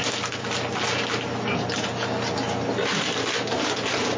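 Thin plastic crisp packet crinkling and rustling as it is handled, followed by rummaging among snack packets in a cardboard box, with a denser patch of crackling about three seconds in.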